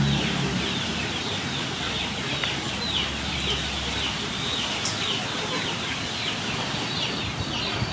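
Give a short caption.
Chickens clucking while foraging, over a constant, rapid high chirping.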